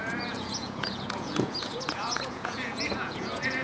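Scattered voices and calls of footballers at training, with a few dull thumps, the loudest just before the end.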